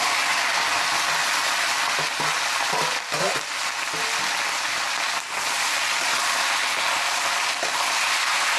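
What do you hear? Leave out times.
Food frying in hot oil in a cooking pan: a loud, steady sizzle with scattered clicks and scrapes of stirring.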